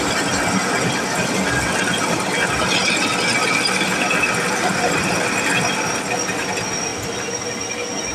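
Drill press running, its bit cutting through a semi-truck clutch disc; a continuous mechanical whir and grind, with a thin high squeal of the cut about halfway through.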